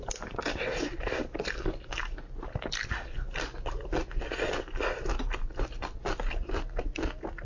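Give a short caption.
A person biting into and chewing pieces of braised pork belly (hong shao rou), with many short, irregular eating sounds throughout.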